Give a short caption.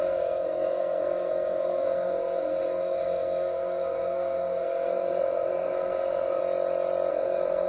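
Air compressor and gravity-feed spray gun running steadily: a loud, even hum with an airy hiss as the gun sprays wood finish.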